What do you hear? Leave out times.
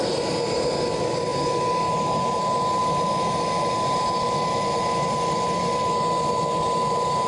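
Saphir-5 auxiliary power unit, a small gas turbine, running with a steady whine over a rushing roar.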